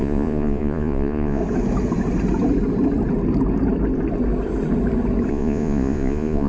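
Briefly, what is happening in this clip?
Underwater sound: a steady, muffled low rush of moving water, with faint scattered higher sounds over it.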